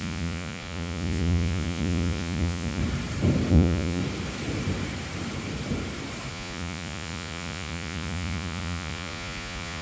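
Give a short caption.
Heavy rain falling steadily, with thunder rumbling low several times.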